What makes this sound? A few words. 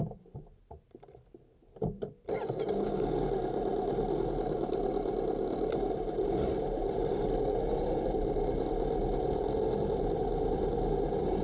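motorcycle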